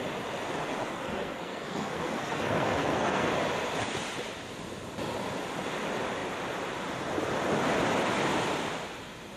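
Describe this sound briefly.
Small Gulf of Mexico waves breaking and washing up a sand beach.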